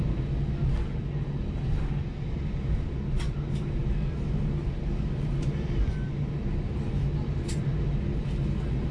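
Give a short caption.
Cabin noise of an Airbus A321 taxiing after landing: a steady low rumble from the jet engines at idle and the wheels rolling, with a few faint clicks.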